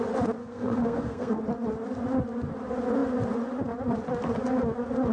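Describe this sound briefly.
A mass of black honeybees (European dark bees) buzzing in a dense, steady hum around an opened Voirnot hive, defensive and attacking as the hive is opened.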